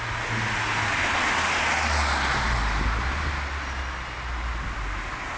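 A road vehicle passing on the street, growing to its loudest about two seconds in and then fading, over a low engine rumble.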